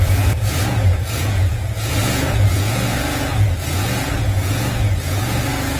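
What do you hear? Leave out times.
Ford 460 big-block V8 in an Econoline van running and revving under load as the van tries to pull in gear through its C6 automatic transmission, whose internal clutches are suspected to be slipping. The engine note rises and falls.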